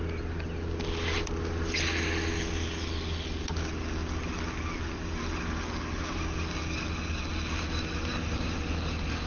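A steady motor hum at an even pitch, with two sharp clicks about one and three and a half seconds in.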